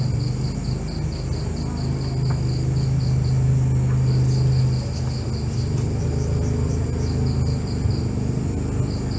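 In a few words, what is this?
insect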